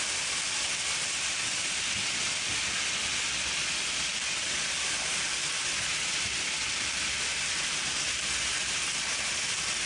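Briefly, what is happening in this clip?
Boneless pork chops browning in olive oil in a hot frying pan, with sliced zucchini added, sizzling steadily.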